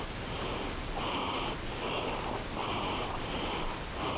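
Heavy, rhythmic breathing close to the microphone: about six quick puffed breaths, a little over one a second.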